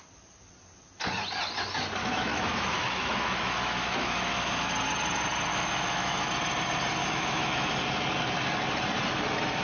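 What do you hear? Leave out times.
New Holland CRDi diesel tractor engine running.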